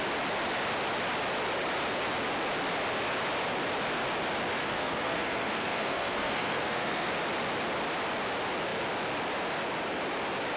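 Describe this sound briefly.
Dense rush of wind and propeller noise on a model airplane's onboard microphone as it flies low over grass.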